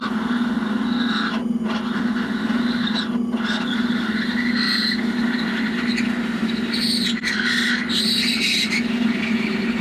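Drill press motor running steadily while a brad-point bit bores into a wooden board, cutting an offset hole that overlaps the last one to lengthen a slot. Each plunge adds a shrill, whining cutting noise over the hum, loudest about seven to nine seconds in; an offset hole is harder for this bit to drill.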